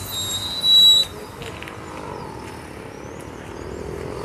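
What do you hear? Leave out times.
Street traffic.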